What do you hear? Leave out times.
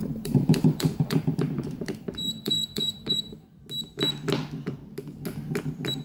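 EEVblog BM235 multimeter's continuity beeper giving short, broken high beeps as the metal test-probe tips are scraped and tapped together, with sharp clicks of tip on tip. The beeper catches only in fits: it grabs the contact when the tips are slid slowly, slower to latch than a Fluke's.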